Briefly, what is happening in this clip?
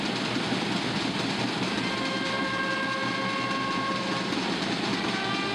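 Procession band of drums and brass playing.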